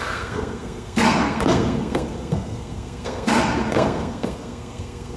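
Baseballs from a pitching machine smacking into a baseball glove: two rounds of sharp knocks, about two seconds apart, each a loud smack followed by quieter ones.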